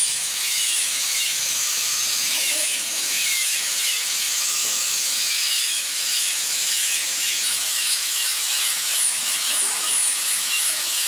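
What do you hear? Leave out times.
Small corded angle grinder with a sanding disc running steadily against the curved wooden face of a stair volute, a high whine with a scraping hiss, its pitch wavering up and down with each pass over the wood.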